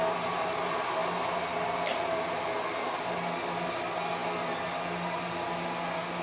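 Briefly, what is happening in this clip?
A steady machine hum with a low drone that holds unchanged throughout.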